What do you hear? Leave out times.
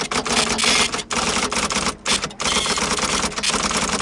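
Harsh, dense crackling static-like noise, cut off by several brief dropouts.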